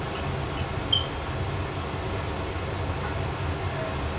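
A steady mechanical hum and hiss, like a running fan, with one brief short high-pitched squeak about a second in.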